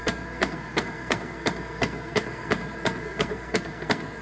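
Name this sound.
printer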